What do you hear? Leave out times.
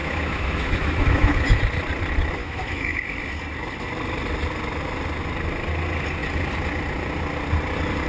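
Four-stroke kart engine heard from on board at racing speed.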